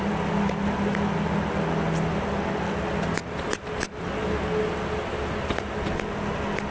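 A camera's shutter-speed and ISO dial wheels clicking detent by detent as they are turned, about nine sharp separate clicks at uneven intervals, the loudest cluster a little past three to four seconds in, over a steady low hum.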